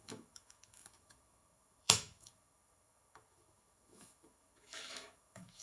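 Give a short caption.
Small plastic Lego bricks clicking and snapping together as they are handled, a scatter of sharp clicks and taps.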